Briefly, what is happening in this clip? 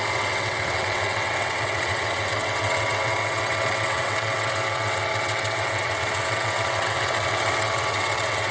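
Thickness planer running steadily as a board feeds through it, its freshly sharpened cutterhead blades planing the wood.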